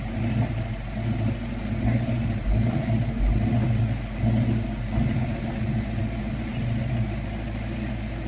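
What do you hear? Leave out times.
Foxbody Mustang engine idling on a freshly installed MegaSquirt 2 ECU, a steady low hum that swells and dips a little. It is running rich, around 11.9 to 12 air-fuel, while the idle cells of the fuel (VE) table are lowered, and the tone changes with each edit.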